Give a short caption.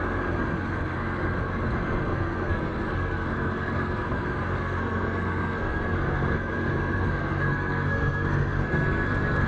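Motorcycle engine running steadily at cruising speed, heard from the rider's helmet camera with road and wind noise. Its note climbs slowly.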